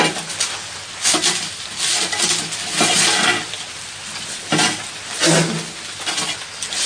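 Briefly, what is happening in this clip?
A stick raking leaf-wrapped roasted fish out of glowing embers in a mud stove and knocking it onto a steel plate.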